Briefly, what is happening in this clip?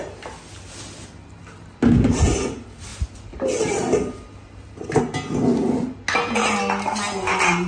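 Plastic basins and a stainless steel bowl being handled and set down on a wooden floor: a series of clattering knocks and clinks.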